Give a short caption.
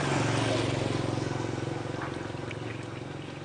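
A washing-machine motor stator on mains power, used as a homemade water pump, buzzing with a steady electrical hum.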